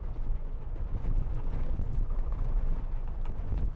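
Cabin noise of a 2021 Jeep Wrangler Rubicon driven at 60 km/h over rough terrain: a steady deep rumble with scattered knocks and rattles from about a second in.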